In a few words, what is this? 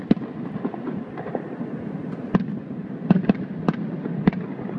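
fireworks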